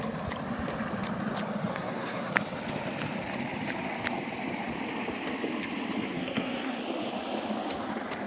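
Steady rush of flowing water, with scattered light clicks over it.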